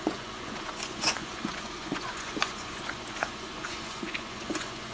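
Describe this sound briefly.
Rottweiler dam licking and mouthing a just-born puppy to clean it.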